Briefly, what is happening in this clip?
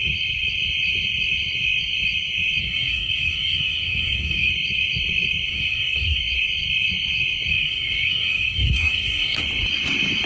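A steady chorus of crickets chirping in fast, even pulses at night.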